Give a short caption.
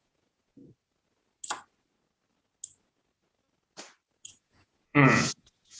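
Scattered faint clicks and rustles.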